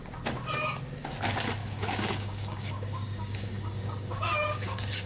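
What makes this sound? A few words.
chicken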